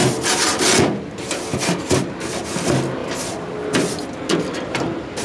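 Scraping strokes across the cast-iron grates of a propane grill, repeated and irregular, loudest about half a second in.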